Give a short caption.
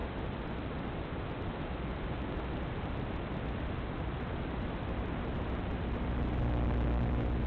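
Loud, steady electrical buzz of evenly spaced tones on an analog FPV video receiver's recording.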